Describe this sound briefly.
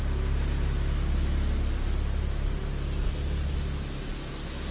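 Nissan KA24DE 2.4-litre inline-four engine idling steadily, run after a coolant flush to check for temperature swings that would mean air in the cooling system.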